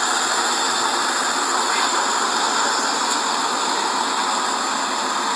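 Steady, even rushing noise with no breaks: the outdoor background of a phone recording made beside a stopped SUV at night.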